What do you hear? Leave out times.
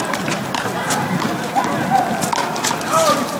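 Handball rally: a small rubber handball slapped by hand and smacking off the concrete wall and pavement in a series of sharp knocks.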